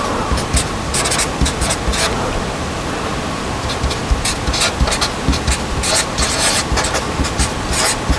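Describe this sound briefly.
Felt-tip marker writing on paper: faint, quick scratchy strokes as letters and symbols are written out.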